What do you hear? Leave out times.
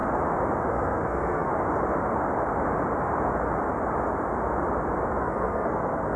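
Steady rushing of wind and breaking sea waves, unbroken and even throughout.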